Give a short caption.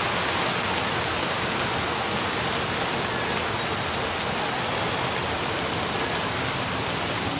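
Steady, even hiss of outdoor background noise with no distinct calls or knocks.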